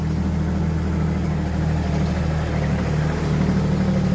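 Engine of a small tourist road train running as it comes closer, a steady low hum that slowly grows louder.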